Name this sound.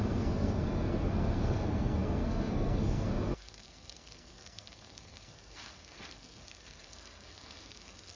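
vehicle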